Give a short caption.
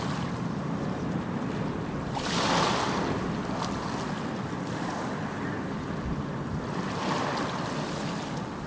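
A steady rushing noise, like surf or wind, that swells briefly a few times.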